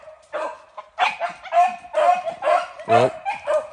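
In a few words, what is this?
beagle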